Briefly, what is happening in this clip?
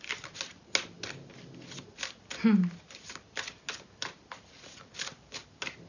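A deck of tarot cards being shuffled by hand.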